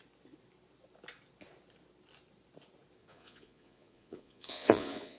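A person gulping a drink from an aluminium can, with faint swallows and small clicks. About four and a half seconds in there is a sudden loud thump, followed by brief rustling.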